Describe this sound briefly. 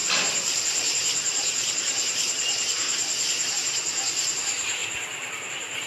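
Metal spoon stirring thickening starch paste in a steel pan on a gas stove.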